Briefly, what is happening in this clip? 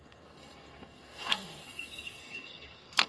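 A spinning rod swishing through a cast, followed a moment later by a sharp click from the reel, with a few lighter clicks before.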